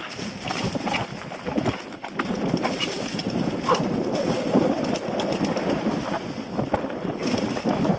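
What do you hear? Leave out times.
Mountain bike rolling fast down a leaf-covered dirt singletrack: knobbly tyres crunching over dry leaves and soil, with a constant clatter of small knocks and rattles from the bike over the bumps.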